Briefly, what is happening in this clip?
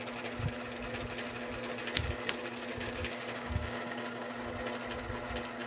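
Steady low mechanical hum.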